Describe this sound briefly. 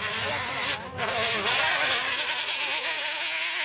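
Off-road rally car's engine revving hard, its buzzing pitch rising and falling with the throttle and gear changes.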